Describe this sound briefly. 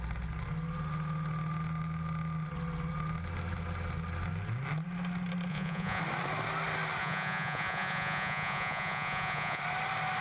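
Two-stroke race snowmobile engine.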